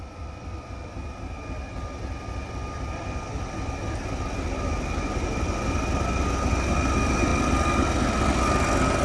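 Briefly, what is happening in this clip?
Class 73 electro-diesel locomotive under way, heard from inside the cab, with its English Electric diesel engine working.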